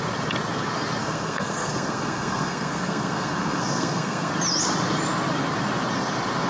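Outdoor ambience: a steady background noise with scattered short, high bird chirps, the clearest about four and a half seconds in. Two sharp clicks sound about a half and one and a half seconds in.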